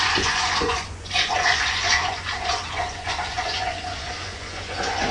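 Strained homemade canary seed milk being poured from a jug into a blender jar: a steady splashing pour that breaks off briefly about a second in, then runs on.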